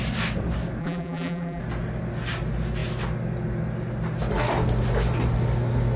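Elevator car riding down: a steady low hum with a few clicks and knocks from the car and its doors. The loudest knock comes about four and a half seconds in, where the hum gets louder.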